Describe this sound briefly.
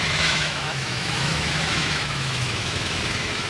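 Motor vehicle engine running at low speed through slow traffic.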